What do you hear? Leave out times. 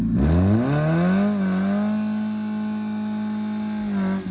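Nissan Versa four-cylinder engine.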